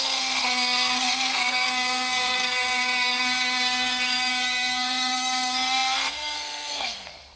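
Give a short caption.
Milwaukee cordless oscillating multi-tool cutting into a bolt clamped in a vise: a steady, loud buzzing hum.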